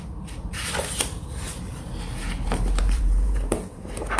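Paperback books being handled: covers sliding and pages rustling, with a few light clicks and a low rumble near the middle.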